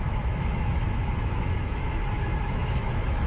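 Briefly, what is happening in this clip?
Wind rushing over the microphone on a road bicycle descending fast: a loud, steady rush with a constant whining tone above it.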